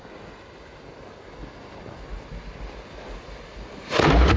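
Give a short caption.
The fuse of a 200 mm firework shell burns quietly in its mortar.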